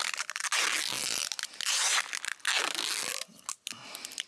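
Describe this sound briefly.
Clear packing tape being pulled off its roll in repeated long rasping pulls with short pauses, as it is wound round and round a sawn olive stump to bind the grafted scions.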